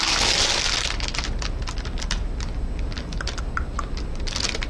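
Clear plastic bag of small packets of diamond painting drills crinkling as it is handled and turned over: a loud rustle at first, then a run of small clicks and crackles, and more rustling near the end.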